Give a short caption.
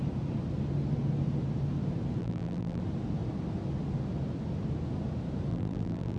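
Steady low rumble of distant motor traffic.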